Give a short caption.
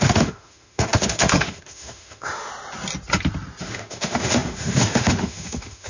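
Handling of diesel heater parts and their packaging: irregular knocks, clatter and rustling, with short pauses between.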